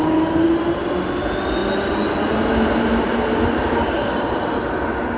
Sound effects > Vehicles
tram-apple-11
outside, tram, vehicle, tramway